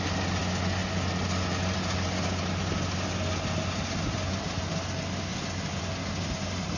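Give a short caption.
Kubota tracked rice combine harvester running steadily while cutting and threshing: a constant low engine note under a broad mechanical rush from the working machinery.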